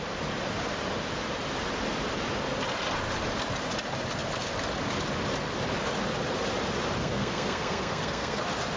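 Scrapyard din as a crane's grapple works a heap of scrap metal: a steady rushing noise that fades in at the start, with faint scattered clinks.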